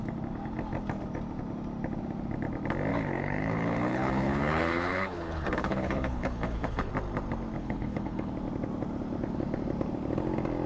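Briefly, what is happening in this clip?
Yamaha RX100's small single-cylinder two-stroke engine running on the move, its pitch rising and falling as the throttle is opened and closed.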